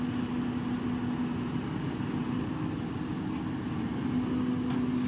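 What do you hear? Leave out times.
Heavy crane truck diesel engines running steadily, broken by two brief silent gaps.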